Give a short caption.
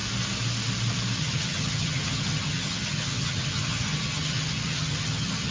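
Rice vermicelli and cabbage sizzling in a frying pan as they are stirred and tossed with wooden chopsticks: a steady frying hiss over a low steady hum.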